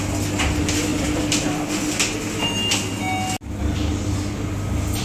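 Shop interior background: a steady low hum with a run of light knocks and clicks under a second apart, cutting out abruptly for an instant about three seconds in.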